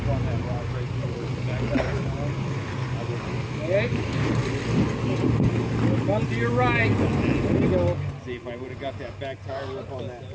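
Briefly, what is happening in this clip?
Lexus LX450's 4.5-litre inline-six running low and steady as the truck crawls down a rock ledge.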